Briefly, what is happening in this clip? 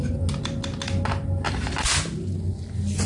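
Spring-powered alloy toy Glock 18 pistol being handled: a run of small metal clicks from the magazine and slide.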